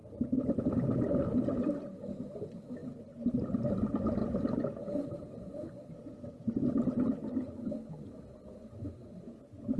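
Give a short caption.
Scuba regulator exhaust bubbles from the filming diver's breathing underwater.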